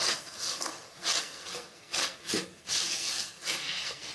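A spatula stirring and scraping soa bhaji (dill greens, potato and tomato) around a metal kadhai to mix in the spices. Faint, in a run of short scraping strokes, with a sharper click about two and a half seconds in.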